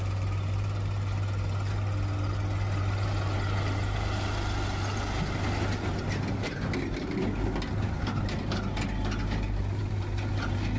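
HMT 3522 tractor's diesel engine running with a steady low drone. From about halfway through, a quick run of rattling clicks rides over it.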